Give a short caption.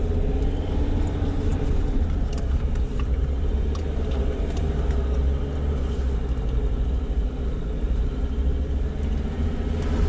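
A Ford Ranger four-wheel drive on a dirt track, heard from inside the cabin. It makes a steady low engine and road rumble, and the engine note rises and falls gently as the revs change.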